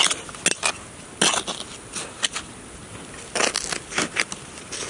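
Gloved hand scraping and scooping dry, crumbly soil out of a small hole: irregular gritty scrapes and crunches with soil spilling, and one sharper click about halfway through.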